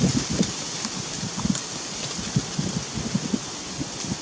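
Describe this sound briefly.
Steady outdoor background hiss.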